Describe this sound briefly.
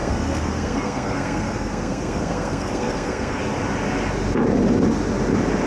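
Distant fireworks.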